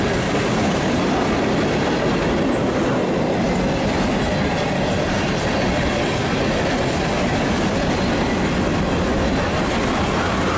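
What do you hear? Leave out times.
Freight train cars rolling past close by: a loud, steady running noise of steel wheels on the rails that does not let up.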